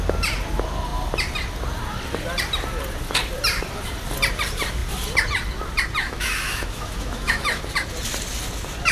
Jackdaws at the fish stall, Buitenhof.
Recorded as part of The Hague Sound City for State-X/Newforms 2010.